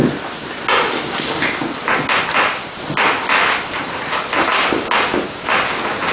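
Two Cairn terriers scuffling in play: irregular short, sharp taps, one or two a second, of claws and paws on a hardwood floor.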